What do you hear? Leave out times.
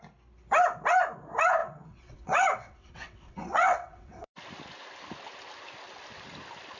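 A small dog barking.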